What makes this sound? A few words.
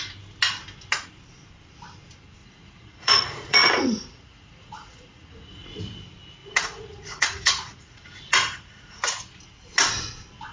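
cheese grater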